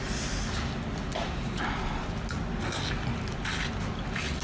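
Wet squelches and short clicks of a raw shrimp being peeled with gloved hands and then sucked and chewed, over a steady low background hum. The sharpest click comes near the end.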